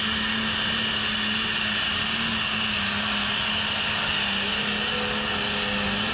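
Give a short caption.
Pulling tractor's engine running flat out at a steady pitch as it drags the brake sled, with a high whine over the top.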